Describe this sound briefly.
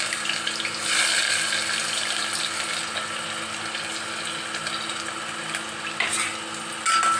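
Chopped onion frying in hot oil in an open aluminium pressure cooker, a steady sizzle.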